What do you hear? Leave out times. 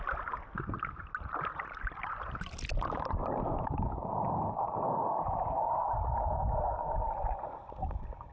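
Sea water sloshing and gurgling around a handheld camera in shallow surf.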